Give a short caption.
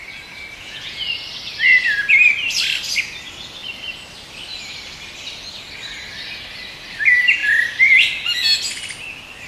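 A forest chorus of many birds calling and chirping.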